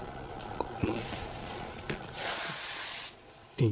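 Hushed whispering and breathy hiss over a steady low hum, with a couple of faint clicks; no clear bell tone stands out.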